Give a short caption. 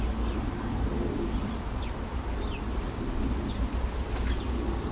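Garden ambience: a steady low hum with a dozen or so faint, short, high chirps from small birds scattered through it, each falling slightly in pitch.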